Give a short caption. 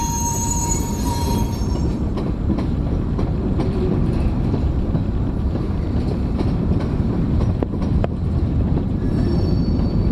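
Freight train cars, covered hoppers and tank cars, rolling past with a steady low rumble of wheels on rail. High-pitched wheel squeal comes in three spells.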